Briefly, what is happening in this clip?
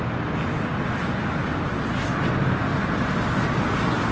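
Gut ship's engine running steadily as the gravel carrier comes alongside.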